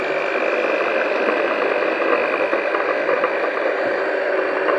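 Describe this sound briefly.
Electric hand mixer running steadily on a low speed, its beaters working through thick choux paste, with a steady motor whine.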